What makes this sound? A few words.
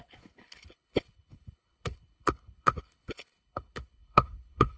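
hand tool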